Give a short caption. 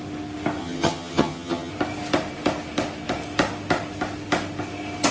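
Knife blade striking a stainless-steel worktop as a rope of dough is chopped into small pieces.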